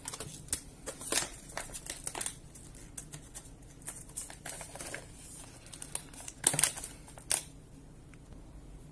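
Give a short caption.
Hands handling a plastic multi-port USB charger, a USB cable and a small LED keychain light: scattered clicks and taps as connectors are plugged in and the pieces are picked up and set down, with some crinkling.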